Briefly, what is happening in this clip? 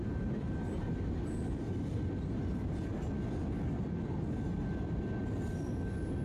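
Freight train's covered hopper cars rolling past close by: a loud, steady rumble of steel wheels on rail, with a thin, steady high squeal over it.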